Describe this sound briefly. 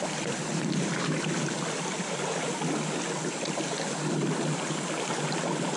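Steady rushing hiss of flowing river water, with a few soft low thumps.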